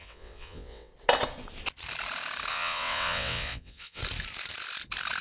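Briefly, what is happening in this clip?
Cordless drill driving a step drill bit through 16-gauge square steel tubing, cutting in several runs with short pauses as the hole is stepped up to about 1¼ inches.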